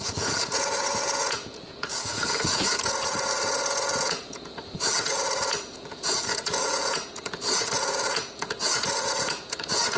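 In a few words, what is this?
rotary phone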